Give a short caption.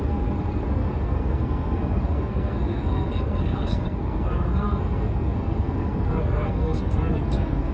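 Ford Crown Victoria's V8 pulling away from a stop, heard from inside the cabin.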